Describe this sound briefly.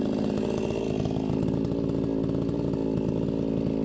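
Small homeowner chainsaw cutting through a dense log.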